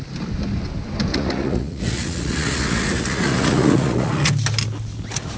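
Wind rumbling on the microphone, with a cloth coat brushing directly over the microphone in the middle as a dense rustle. A few sharp knocks of gear being handled in a plastic sled follow near the end.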